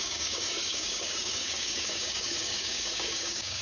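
Steady running water, trickling and splashing, typical of the water flow in an aquarium fish room.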